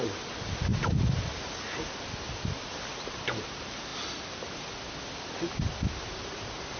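Insects chirring in a meadow: a steady, high-pitched drone that weakens about five and a half seconds in. A couple of soft thumps and rustles come about half a second in and again about five and a half seconds in.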